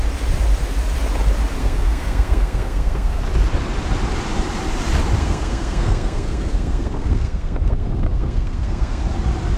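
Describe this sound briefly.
Gale-force wind buffeting the microphone over the rush of breaking following seas around a sailing yacht, a loud, steady roar heavy in the low end.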